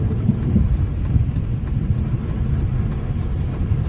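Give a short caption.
A car's cabin noise while it drives on a wet road: a steady low rumble from the engine and tyres. A few short knocks sound through it.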